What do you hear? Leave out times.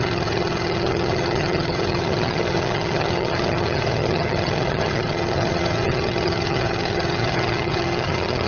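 Skid steer engine running steadily as the machine drives, heard from inside the open cab.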